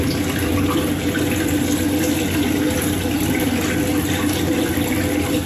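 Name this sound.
water tap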